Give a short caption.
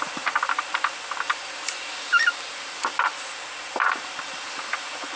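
Small clicks and taps of makeup tools and containers being handled, with a brief squeak, over quiet room tone.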